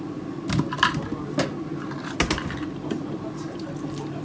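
A few light clicks and knocks of kitchenware being handled in a kitchen sink, over a faint steady hum.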